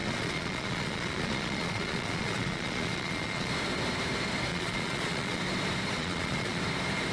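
Steady machinery noise in a chiller plant room: a continuous rushing hum with a thin high whine held on one pitch.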